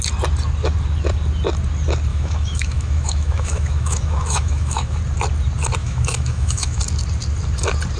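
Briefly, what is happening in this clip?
A person chewing crunchy food close to the microphone: a run of irregular crisp crunches as a boiled bamboo shoot is bitten and chewed.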